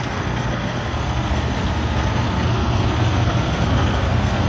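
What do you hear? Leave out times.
Semi-truck diesel engine idling.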